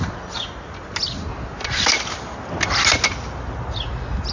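Sharp clicks of a roof-top tent's ladder locks snapping as the ladder sections are collapsed to stow it: one click about two seconds in, then two in quick succession about a second later.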